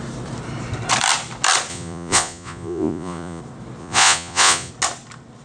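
Nerf Mediator pump-action blaster primed and dry-fired twice. Each time the pump grip clacks back and forward, then the plunger snaps forward with a sharp crack on the trigger pull.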